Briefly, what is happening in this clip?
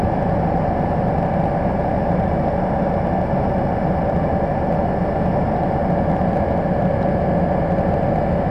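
MBB Bo 105 twin-turbine helicopter in flight, heard from inside the cabin: a steady, loud drone of engines and rotor with a steady whine over it.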